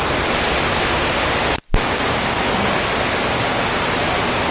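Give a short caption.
Steady rushing noise with no pitch and an even level.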